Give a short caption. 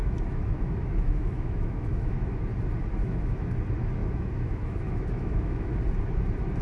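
Steady road and engine noise inside the cabin of a moving car, a low, even rumble.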